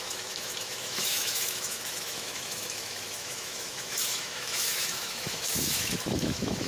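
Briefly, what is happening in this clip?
Prawns, fish and onions in oily mala sauce sizzling in a wok while a plastic spatula stirs and turns them, with short scraping strokes against the pan.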